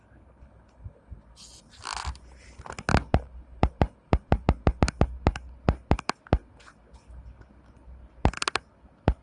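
A rapid series of sharp taps, about four or five a second, in two runs with a pause of about two seconds between them, after a brief scraping sound.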